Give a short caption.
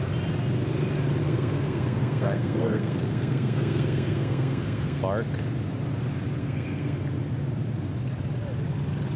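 Steady drone of motorbike and scooter traffic going by along a street.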